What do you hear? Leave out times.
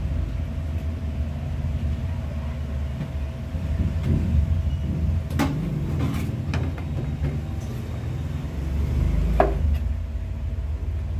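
Cleaver chopping green chilies on a wooden cutting board: scattered single knocks.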